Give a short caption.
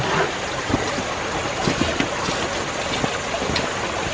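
Steady rushing hiss of water in wet forest just after rain, with a few light clicks and knocks.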